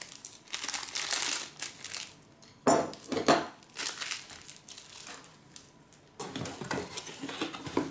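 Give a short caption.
Plastic packaging crinkling and rustling in several irregular bursts as a shaver's charger is unwrapped and the box is handled, with small knocks of items set down on a wooden table.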